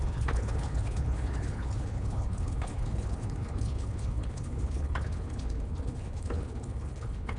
Ruissellement dans la grotte des Buttes Chaumont, oiseaux, circulation
Water dripping in the grotto of Buttes Chaumont, birds, traffic
Recorded with a Zoom H4n